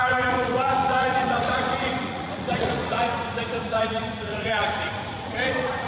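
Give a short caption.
Several people talking at once in a large hall, with a few sharp knocks.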